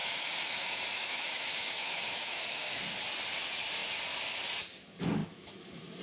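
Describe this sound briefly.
GWR Grange-class 4-6-0 steam locomotive 6880 Betton Grange standing in steam.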